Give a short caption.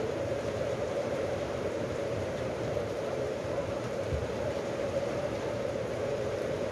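Steady rain falling, an even hiss that keeps the same level throughout.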